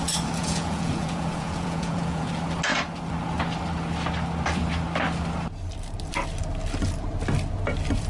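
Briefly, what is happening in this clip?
Ginger-marinated pork slices sizzling on a hot electric grill pan with sliced red onions, over a steady low hum.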